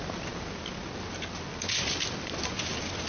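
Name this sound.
rooster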